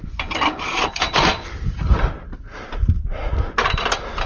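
Aluminium ladder being handled and leaned against a house wall: a run of irregular scrapes and rubbing, with a few sharp knocks of metal.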